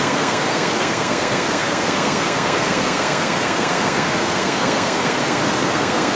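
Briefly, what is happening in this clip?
Waterfall pouring into a pool.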